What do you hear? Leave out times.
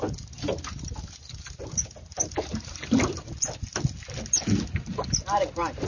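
Fishing reel being cranked to bring up a hooked fish, with soft irregular clicks and short high squeaks, under faint quiet talk.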